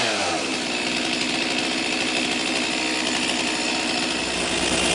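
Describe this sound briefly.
Stihl MS 362 two-stroke chainsaw running steadily.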